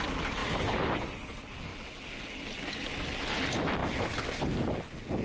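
Wind buffeting the microphone of a camera on a mountain bike descending a hard-packed dirt trail, with tyre rumble and the bike rattling over bumps. The wind eases a little about one and a half seconds in, and the rattles pick up near the end.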